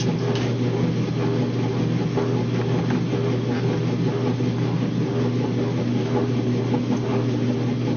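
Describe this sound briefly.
Montgomery Ward wringer washer running: a steady electric-motor hum under the splash of water wrung from the clothes by the wringer rolls and pouring back into the tub.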